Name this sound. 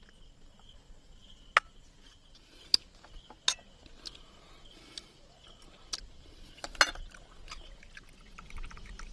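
knocks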